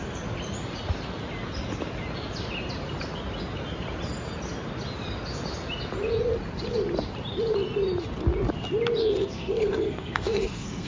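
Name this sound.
birds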